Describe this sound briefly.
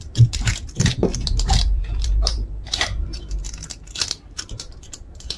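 Small handling sounds on a workbench. Kapton tape is pulled and pressed down on a circuit board with scratchy rustling. After a quiet pause come a few sharp clicks and more rustling as wires and terminals are worked with a screwdriver.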